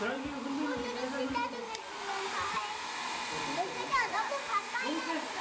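Small handheld hair dryer running steadily, blowing warm air at close range on a freshly bathed guinea pig.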